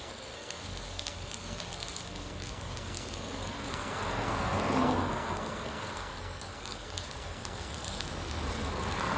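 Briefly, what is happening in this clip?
Electric arc welding on a steel trailer fender: a steady crackling sizzle as a weld bead is run.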